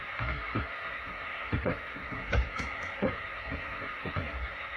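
A torque wrench ratcheting and clicking, a string of light, irregular metal clicks, as the connecting-rod cap bolts of a McCulloch 101B chainsaw engine are tightened up to torque.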